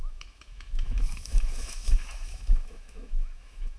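Footsteps on sandy ground with low thumps about twice a second, and dry brush rustling and scraping against the player's gear for about a second and a half in the middle.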